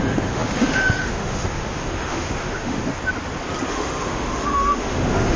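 Steady wash of river water with wind buffeting the microphone, and a few faint short chirps.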